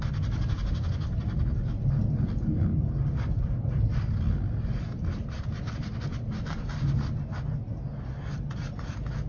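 Watercolour paintbrush stroking and dabbing wet blue paint onto paper in many quick, soft scratchy strokes, over a low steady rumble.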